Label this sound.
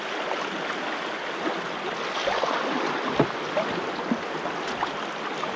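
river rapids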